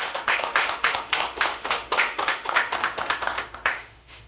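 A small group applauding, claps dense for about four seconds, then dying away.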